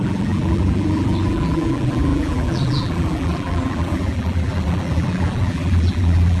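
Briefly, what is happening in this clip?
Honda XRM 125's single-cylinder four-stroke engine running at idle, a steady low exhaust note from the chrome muffler.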